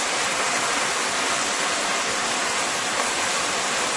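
Sausage, onions and sweet peppers sizzling steadily in oil in a saucepan, with washed rice just tipped in on top.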